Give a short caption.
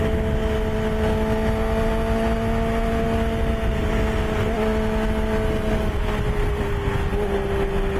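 Yamaha R6's inline-four engine running at steady high revs at expressway speed, with heavy wind noise rumbling over the microphone.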